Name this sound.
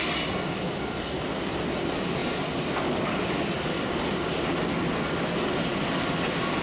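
train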